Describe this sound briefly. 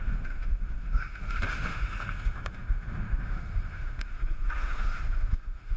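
Wind buffeting a GoPro's microphone with water splashing and sloshing around a windsurf board and sail in the water, during a waterstart attempt.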